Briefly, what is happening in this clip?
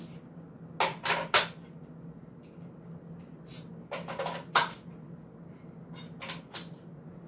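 Irregular clicks, clacks and knocks of camera support gear being handled and mounted: a slider and fluid video head set onto a tripod, quick-release clamps snapping and locking into place. A few denser runs of clacks stand out.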